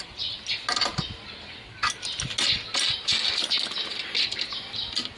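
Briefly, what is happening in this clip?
Irregular metallic clicks and clinks of a core drill stand's base plate, bolts and nuts being handled and tightened by hand.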